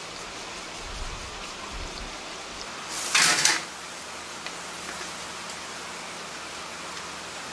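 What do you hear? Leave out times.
Steady sizzling hiss from a charcoal rotisserie grill as water is squirted over whole chickens turning above the hot coals.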